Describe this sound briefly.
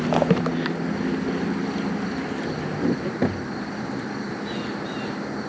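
Steady rushing noise from a fishing boat on the water.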